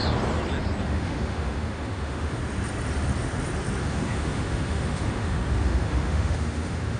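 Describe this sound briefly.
Steady low rumble of distant town traffic.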